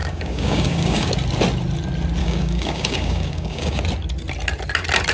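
Handling noise: rustling over a steady low hum, with a few light clicks and knocks near the end.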